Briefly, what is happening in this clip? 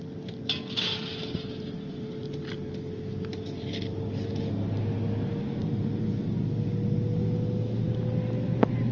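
A steady motor engine drone whose pitch drifts slowly.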